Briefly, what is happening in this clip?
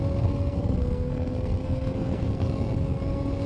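Heavy wind noise rushing over the microphone of a Triumph Street Triple 765RS at high highway speed, with the steady hum of its three-cylinder engine underneath. The engine pitch holds nearly level, dipping slightly a few times.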